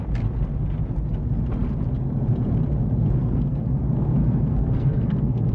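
Steady low driving rumble of a 1997 Chevy Blazer's 4.3-litre V6 and its tyres, heard from inside the closed cabin.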